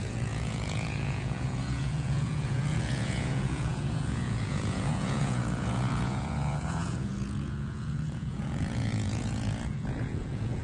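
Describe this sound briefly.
Pit bike engines revving on a dirt track, several at once, rising and falling in pitch as the riders open the throttle and shift.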